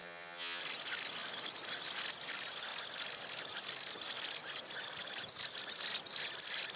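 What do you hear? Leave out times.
Common blackbird nestlings begging.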